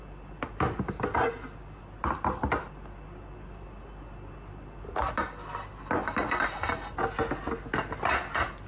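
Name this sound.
food container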